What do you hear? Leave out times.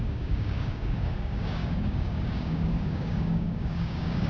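Wind buffeting the microphone over the rush of water in a motorboat's wake, with the steady hum of an Evinrude outboard motor underneath as the boat runs.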